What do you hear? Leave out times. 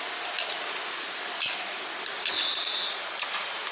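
Scattered light clicks and taps of a pair of portable chopsticks being handled.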